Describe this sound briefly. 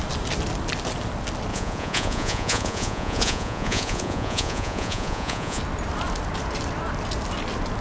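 Indistinct chatter of people some way off over a steady low background rumble, with scattered light clicks.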